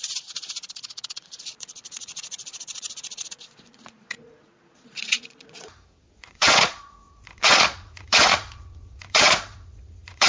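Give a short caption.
BBs rattle as they are poured from a bottle into an airsoft magazine.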